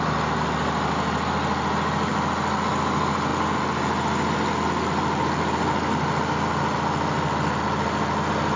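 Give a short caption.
Zetor Crystal 12145 tractor's six-cylinder turbo diesel running steadily under load while pulling a cultivator through a field.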